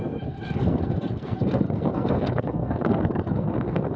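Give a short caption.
Running noise of a road vehicle heard from on board, rattling and jolting continuously as it drives over a rough road.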